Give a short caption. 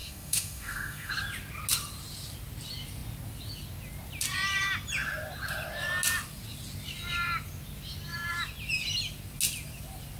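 Small birds chirping and calling on and off, with a few sharp clicks.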